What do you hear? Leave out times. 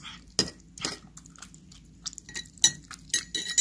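Cat eating paté wet cat food from a ceramic bowl.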